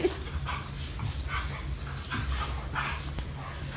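A large curly-coated dog making a string of faint, short sounds, a few a second, as it noses at a small monkey.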